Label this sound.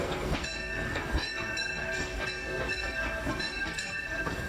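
steam locomotive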